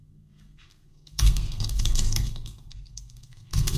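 Computer keyboard typing: a few faint key taps, then a rapid run of keystrokes about one and a half seconds in and another quick run near the end.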